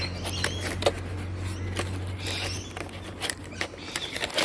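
Fingers prying open and handling the flaps of a paperboard box: a run of light scratches, taps and rustles of card. Under them a steady low hum fades out about three and a half seconds in.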